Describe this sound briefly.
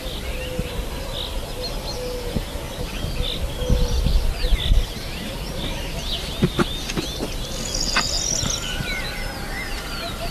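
Birds chirping and calling throughout, over a steady low outdoor background hiss. Occasional sharp clicks and knocks come from dishes and containers being handled.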